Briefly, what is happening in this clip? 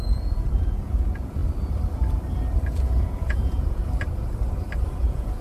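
Low, steady rumble of a car heard from inside its cabin.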